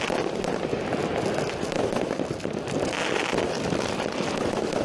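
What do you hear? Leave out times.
A 146-shot Hestia Royal Time firework cake (20/30 mm tubes) firing in rapid, continuous succession: a dense stream of sharp launch shots and bursts.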